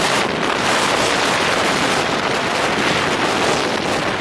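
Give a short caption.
Steady rushing wind and road noise from a car at highway speed, with wind buffeting the microphone.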